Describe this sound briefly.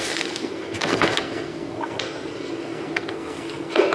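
Plastic shrink wrap being slit with a blade and pulled off a cardboard card box, crinkling and rustling in irregular bursts, with cardboard and a metal tin handled between them.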